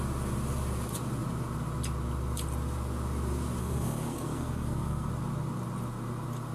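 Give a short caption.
Eating sounds: a spoon clicking and scraping on a plate of rice.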